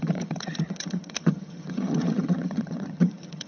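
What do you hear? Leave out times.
Small wood fire of dry twigs crackling, with scattered sharp snaps and rustling as twigs are handled and pushed into it.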